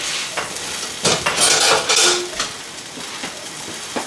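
Metal spatula scraping and clinking against the grates of an indoor smokeless grill while getting under a grouper steak to flip it. The loudest moment is a sharp clink with a brief ring about two seconds in.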